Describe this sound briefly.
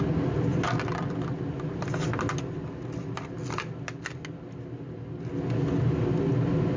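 Plastic blister pack being pulled apart and peeled from its cardboard backing.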